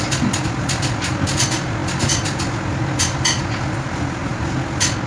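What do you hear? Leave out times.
Irregular light clicks and taps, often two in quick succession, from objects being handled during kitchen cleaning, over a steady low hum.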